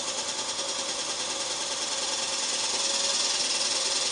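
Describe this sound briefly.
Midi wood lathe running with a narrow parting tool cutting into a spinning black walnut bowl: a steady scraping, cutting noise over the lathe's motor hum.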